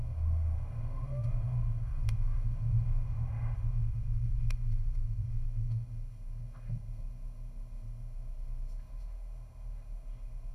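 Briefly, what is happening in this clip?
Car running, heard from inside the cabin: a steady low engine and road rumble with a few sharp knocks and some faint gliding tones.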